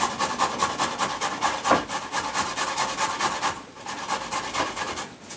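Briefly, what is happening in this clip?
A boiled beet being grated on a hand grater over a plate.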